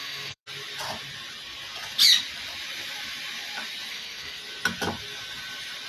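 Carving knife cutting into a green-wood kuksa blank: a handful of short slicing scrapes, the loudest about two seconds in, over a steady hiss.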